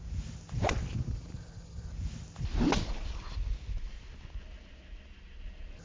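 A golf iron striking a ball on a full swing: one sharp crack about three seconds in, the loudest sound, preceded by a fainter sharp click about a second in.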